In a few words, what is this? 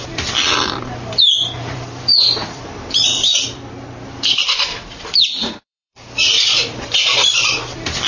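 ground squirrel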